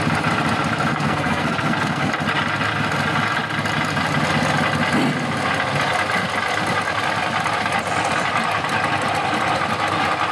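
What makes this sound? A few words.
car engine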